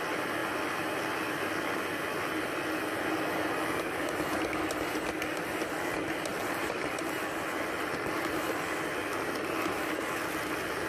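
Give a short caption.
A simple robot vacuum cleaner running: a steady motor and brush whir.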